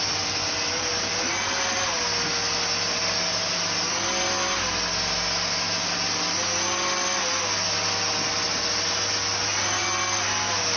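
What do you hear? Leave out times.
Air Hogs Vectron Wave toy flying saucer hovering, its small electric propeller motor whining steadily.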